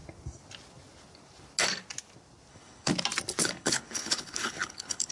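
Small metal hand tools being handled: a single sharp knock about one and a half seconds in, then a quick run of metallic clicks and rattles as a socket and small torque wrench are picked up and fitted.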